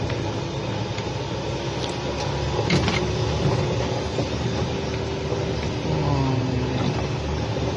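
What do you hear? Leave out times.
Golf cart moving along a paved path: a steady motor hum with a faint steady whine over running noise, and a few light clicks and rattles from the cart.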